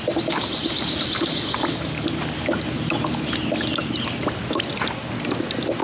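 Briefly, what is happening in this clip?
Garden pond fountain trickling: water running and dripping into the pond in many small, irregular splashes.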